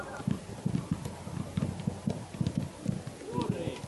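Footballs being touched and kicked on artificial turf by many players at once: soft, dull thuds at irregular spacing, several a second, with a faint voice in the distance.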